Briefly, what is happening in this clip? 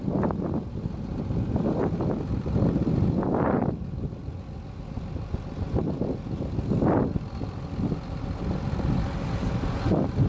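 John Deere 7720 tractor's six-cylinder diesel engine running as the loader tractor drives slowly past, with wind buffeting the microphone in uneven gusts.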